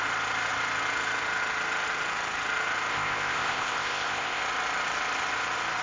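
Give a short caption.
Homemade turbojet engine running steadily at idle: a constant rushing noise with a steady high whine over it.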